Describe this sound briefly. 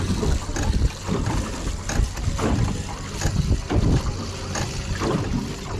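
Wind and water against the hull of a metal jon boat, a steady low rumble, with scattered small knocks and clicks from handling a spinning rod and reel.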